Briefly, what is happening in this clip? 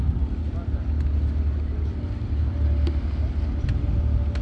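Boat engine running with a steady deep rumble and wind buffeting the microphone.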